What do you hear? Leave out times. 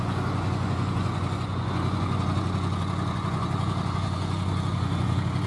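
Heavy diesel trucks going by on a highway: a steady low engine drone with tyre and road noise, holding at much the same level throughout.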